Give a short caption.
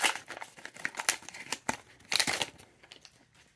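Foil Kayou Naruto booster pack wrapper crinkling and tearing as it is opened by hand and the cards are worked out.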